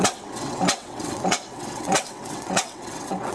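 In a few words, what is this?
oil field engine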